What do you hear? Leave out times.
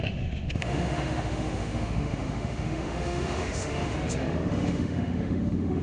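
Low rumble of motorcycle engines running.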